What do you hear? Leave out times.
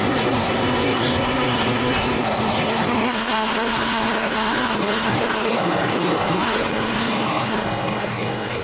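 Steady, high-pitched, unbroken chirring of crickets in a meadow at dusk.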